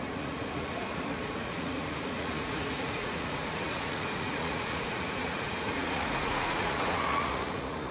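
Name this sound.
train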